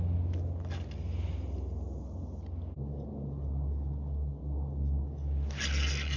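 A low, steady rumble on a body-worn camera's microphone. Just before the end comes a sudden loud rustle of jacket and gear as the angler sweeps the spinning rod back in a hard hookset.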